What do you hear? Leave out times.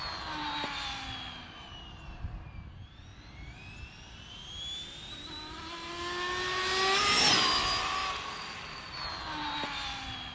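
Twin-motor Arrma Infraction RC car with two 1700 kV brushless motors making high-speed passes: a high motor whine rises in pitch as it approaches, is loudest as it goes by, and drops in pitch as it moves away.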